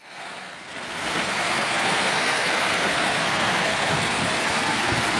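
Heavy downpour falling on a translucent corrugated roof overhead, with wind: a dense, steady rush of rain that builds over the first second and then holds.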